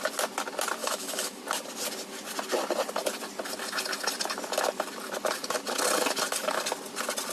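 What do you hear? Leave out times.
A rag scrubbing and rubbing over a plastic tackle box, with irregular clicks and knocks as the hard plastic is handled.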